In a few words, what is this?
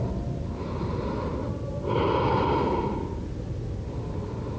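breathing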